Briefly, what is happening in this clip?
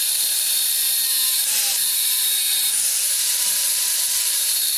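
Angle grinder with a thin cut-off disc cutting into a metal pipe: a loud, high hiss of disc on metal over the motor's steady whine, which dips briefly in pitch a few times as the disc is loaded.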